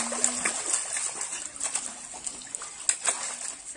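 Water splashing irregularly in an inflatable paddling pool as children kick and play in it.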